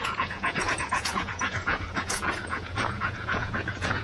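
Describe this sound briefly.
Rapid, continuous panting breaths mixed with the irregular tap of running footsteps on a trail.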